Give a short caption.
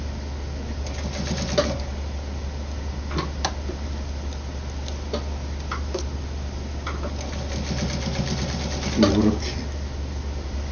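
Computerised industrial single-needle sewing machine stitching a suit sleeve into the armhole in several short runs, over a steady low hum.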